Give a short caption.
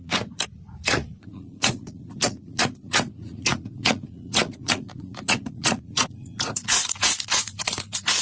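Slime being pressed and squeezed by hand, crackling and popping in quick runs of sharp clicks.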